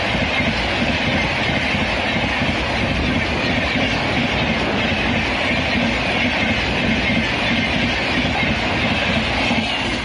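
LHB coaches of a Rajdhani Express passing close at speed: a loud, steady rumble of wheels on rail with a faint clickety-clack, easing off near the end as the power car at the train's tail goes by.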